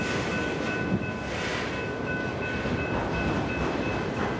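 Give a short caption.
Freight train of autorack cars rolling past: a steady rumble of steel wheels on rail with a few clanks along the way, and a steady high whine over it.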